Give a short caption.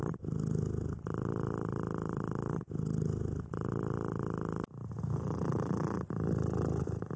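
Domestic cats purring close up, a steady purr that swells and fades with each breath.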